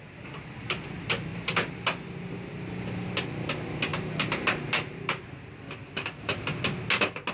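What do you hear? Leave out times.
Two hammers driving nails into the pallet-wood planks of a tabletop. The sharp strikes come in quick, irregular runs, the two hammers often overlapping.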